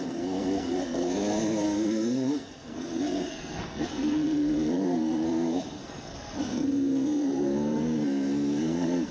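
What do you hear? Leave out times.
Enduro dirt bike engine under way, its pitch rising and falling over and over as the throttle is worked, with short drops in level where the throttle closes.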